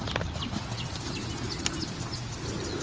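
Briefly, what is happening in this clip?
A horse's hoofbeats on sand arena footing, an uneven run of soft knocks.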